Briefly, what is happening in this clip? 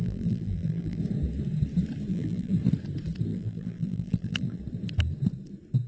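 Muffled, low underwater rumble of water moving around a submerged camera, rising and falling unevenly, with a few faint scattered clicks.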